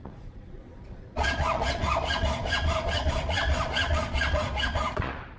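A hacksaw cutting through a wooden dowel clamped in a bench vise, in quick, even back-and-forth strokes starting about a second in. The sawing stops near the end with a couple of sharp knocks.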